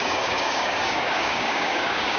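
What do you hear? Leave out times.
Third-rail electric multiple units running past, with wheels clattering over the rail joints and points and the growl of nose-suspended traction motors.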